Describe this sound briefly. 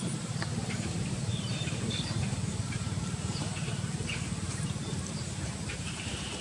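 Outdoor ambience: a steady low rumble with a few faint, short high chirps and small clicks.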